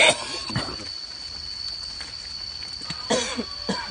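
A person coughing: a loud, harsh cough right at the start, a smaller one just before a second in, and more coughs, partly voiced, near the end. A thin steady high tone runs underneath.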